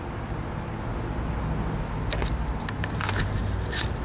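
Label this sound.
handling noise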